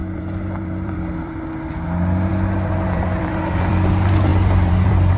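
Lifted four-door Jeep Wrangler driving past on a dirt trail: a steady engine note with tyre noise over the dirt and gravel, growing louder about one and a half seconds in.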